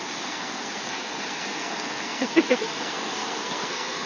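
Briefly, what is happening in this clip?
Steady rush of creek water spilling over a low-water concrete ford.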